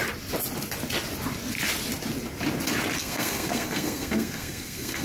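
Irregular rustling and light clicks of handling: a tame mink shifting against a jacket and being set down on straw at a wire cage, with one sharper click about three seconds in.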